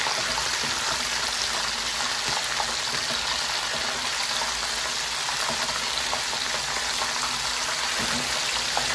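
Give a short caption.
Flour-dredged thick pieces of salt cod frying slowly in oil that is not too hot, a steady sizzle with a few faint ticks.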